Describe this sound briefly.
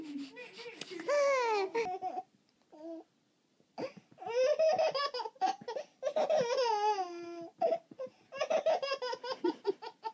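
A one-year-old baby laughing in repeated bursts of belly laughs and giggles.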